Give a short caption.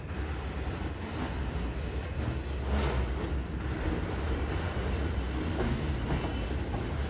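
R160 subway train running past on curved track: a steady heavy rumble of wheels on rail.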